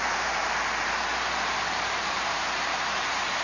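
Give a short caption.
Several Marx tinplate toy trains running at once on three loops of metal track. Their wheels and motors make a steady, even rushing noise with no breaks.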